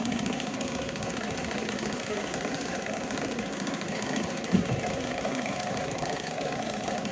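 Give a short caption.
A steady machine hum made of several pitched tones.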